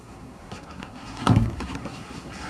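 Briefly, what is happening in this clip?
Cardboard board-game box lid being worked loose and lifted off the box base.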